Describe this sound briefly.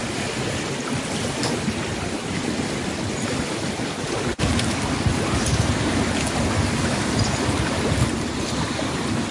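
A fast-flowing river rushing steadily, with gusts of wind buffeting the microphone now and then.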